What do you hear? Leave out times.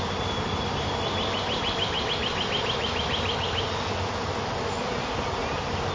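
Honeybees buzzing steadily as a cloud of them flies around an open hive.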